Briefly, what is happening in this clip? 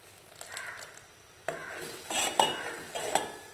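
Metal spoon knocking and scraping against a steel pot of boiling cola, a dozen or so uneven strokes, as the thickening syrup is scooped up and poured back.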